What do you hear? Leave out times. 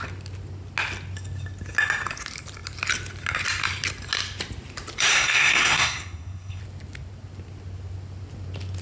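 Small plastic slime tubs being handled and opened, and clear slime peeled out of the tub and stretched by hand.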